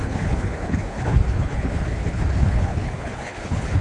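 Wind rumbling on the microphone over the wash of the sea against a rock breakwater: a steady low rumble without clear strokes.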